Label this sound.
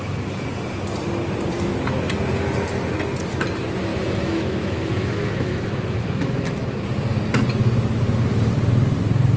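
traffic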